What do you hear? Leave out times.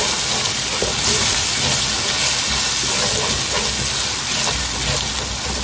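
Sliced onions and tomato paste sizzling in hot oil in a metal pot while a wooden spoon stirs them, a steady sizzle that eases slightly over time. A few sharp clicks cut through it.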